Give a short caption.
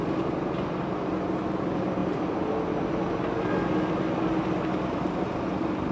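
Walk-behind concrete laser screed machine's engine running steadily as the machine levels wet concrete.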